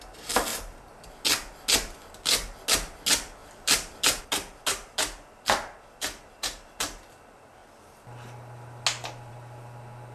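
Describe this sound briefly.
Kitchen tap running and splashing as mussels are poured into a stainless-steel colander in the sink and rinsed.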